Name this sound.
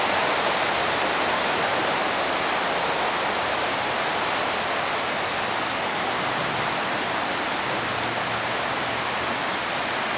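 floodwater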